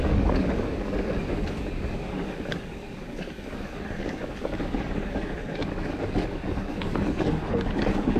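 Mountain bike rolling along a forest trail: tyre noise on dirt with scattered clicks and rattles from the bike, growing busier near the end.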